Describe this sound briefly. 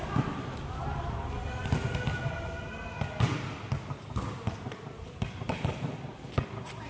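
A volleyball rally on a concrete court: the ball slapping off players' arms and hands as a series of sharp knocks, with players shouting high calls during the play.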